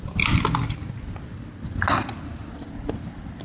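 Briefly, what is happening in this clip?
Cardboard makeup packaging and a palette being handled.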